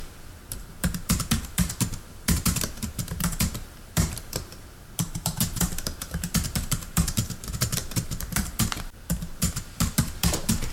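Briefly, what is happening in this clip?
Typing on a computer keyboard: rapid runs of key clicks broken by short pauses.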